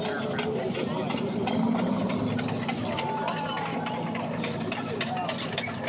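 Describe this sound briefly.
T-34/85 tank's V-2 V12 diesel engine running steadily as the tank drives and pivots, under constant crowd chatter.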